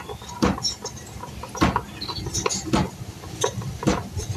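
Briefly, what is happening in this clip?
Irregular small clicks, taps and scrapes of hands working wires into the screw terminals of a solar charge controller, connecting a DC lamp.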